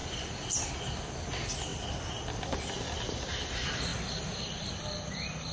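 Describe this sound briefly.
Insects trilling steadily in a fast pulse.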